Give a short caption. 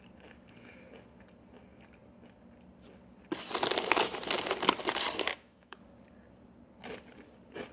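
Doritos tortilla chips being bitten and chewed.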